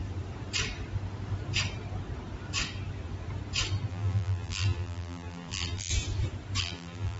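A clock ticking faintly, once a second, over a low steady hum, with a brief rustle about six seconds in.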